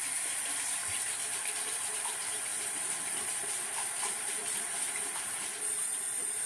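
Bathroom sink tap turned on, water running steadily into the basin.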